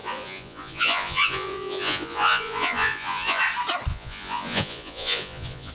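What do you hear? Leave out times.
Miniature pinschers barking repeatedly at a Roomba robot vacuum, in quick, sharp barks.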